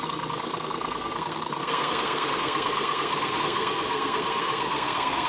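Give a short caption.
Miniature V8 model engine running loudly.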